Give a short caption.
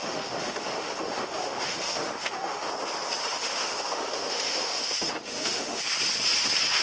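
Wind rushing over the microphone and skis hissing over packed snow during a downhill run.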